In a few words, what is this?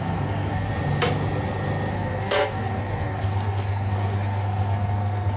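dough mixer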